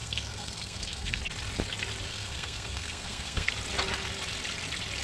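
Egg-coated chicken pieces deep-frying in hot oil in a wok: a steady sizzle with scattered crackles and a few faint clicks.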